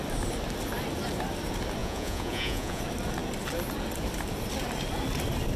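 Outdoor crowd on a wooden pier: a steady babble of many people talking, with scattered footsteps knocking on the boardwalk planks.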